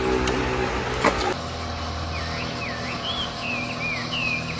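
A bird singing a run of short whistled notes that slide up and down, starting about two seconds in over a low steady hum. Before that, a low steady hum with a few sharp clicks.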